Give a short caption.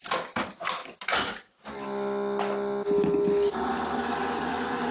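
A single-serve pod coffee maker in use: clicks and knocks of handling.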